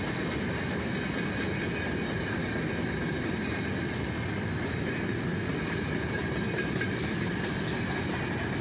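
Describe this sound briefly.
Freight train's gondola wagons rolling past close by: a steady rumble and clatter of steel wheels on the rails, with a thin high squeal running above it.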